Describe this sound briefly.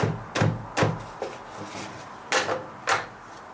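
Deck flashing and deck tiles being worked into place by hand: irregular sharp knocks and clicks with some rubbing and scraping, in clusters.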